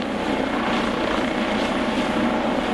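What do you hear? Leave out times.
Eurocopter EC155 twin-turboshaft helicopter running at a steady level: a continuous rotor and turbine noise with a thin, steady high whine in it.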